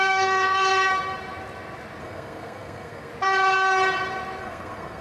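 Horn of an approaching E403 electric locomotive sounding two blasts, each about a second long, the second about three seconds after the first. A steady hiss of rain runs underneath.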